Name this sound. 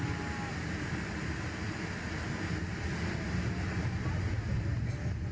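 jet engine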